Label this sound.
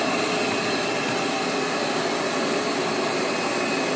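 shop vac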